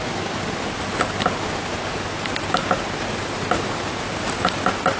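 Light, irregular clicks and taps of hands working Play-Doh on a wooden tabletop, about a dozen in all, with quick clusters near the middle and near the end.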